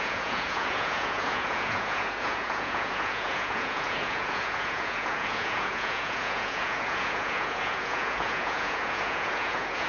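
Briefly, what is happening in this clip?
Audience applauding, a steady, sustained clapping that holds at the same level throughout.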